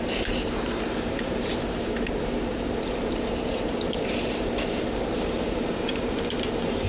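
Steady low outdoor background noise with a few faint light clicks, and one dull thump near the end as a landing-net pole is picked up.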